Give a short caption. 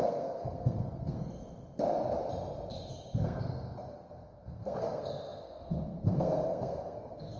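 Racketball rally on a squash court.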